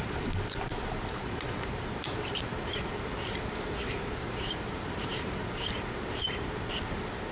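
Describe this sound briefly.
Scattered sharp metallic clicks and taps from the lathe's tool post as its screws are tightened with a hex key and tools are handled, over a faint steady hum.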